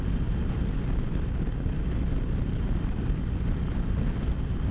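Motorcycle running steadily under way, its engine drone mixed with heavy wind noise on the camera microphone.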